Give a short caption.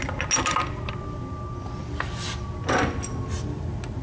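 Light metal clinks and clatter of main bearing caps being handled and one set down onto the engine block over the crankshaft.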